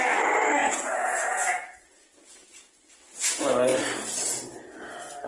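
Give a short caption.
Hungry ewes bleating for their feed.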